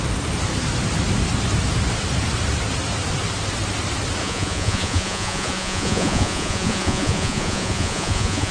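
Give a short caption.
Steady rain falling hard, with low rolls of thunder under it.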